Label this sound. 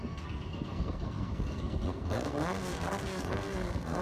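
car engine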